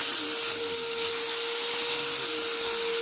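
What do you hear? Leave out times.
Upright vacuum cleaner running steadily with a high motor whine, pushed over carpet, with scattered crackles as it sucks up crunchy debris.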